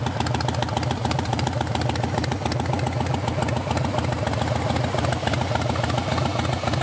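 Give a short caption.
Harley-Davidson Softail Slim (FXS) V-twin idling steadily through a Bassani aftermarket exhaust, in an even stream of exhaust pulses.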